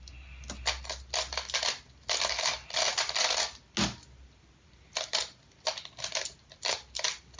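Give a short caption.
Aoyan Skewb puzzle being turned fast by hand, giving runs of rapid plastic clicking.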